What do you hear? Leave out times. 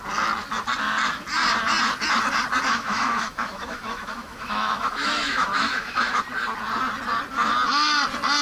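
A large flock of domestic ducks, mostly Pekins, quacking together in a continuous chorus.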